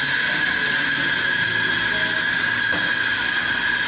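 Electric espresso grinder grinding coffee beans into a portafilter: a steady whirring grind with a high tone.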